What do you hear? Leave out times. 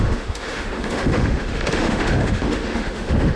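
Wind buffeting the microphone.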